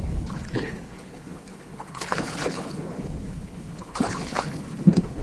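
Kayak and fishing-gear handling sounds: a few short clatters and knocks, the loudest near the end, over light water and wind noise. The sound cuts out completely for a moment at the start.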